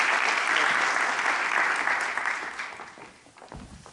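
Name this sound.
applause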